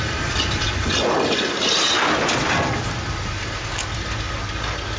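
Dump truck engine running steadily as the truck eases forward with its box raised. About a second in, a loud rushing, scraping noise lasts about two seconds as the rest of the load slides out of the tipped box.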